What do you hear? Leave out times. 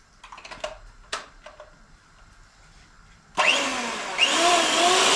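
Handheld electric mixer beating eggs in a small jug. A few light knocks come first.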